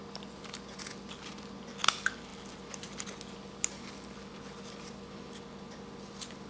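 Small hand carving blade cutting into a small wooden carving: scattered short clicks and scrapes as it takes off small chips, the sharpest two close together about one and a half seconds in and another about three and a half seconds in.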